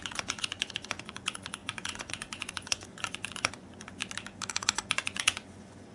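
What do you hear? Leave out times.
Fast, steady typing on an Axiom Alais prototype custom mechanical keyboard with a carbon fibre plate, Evil Airy switches with 63.5 g springs and switch films, and PBT keycaps.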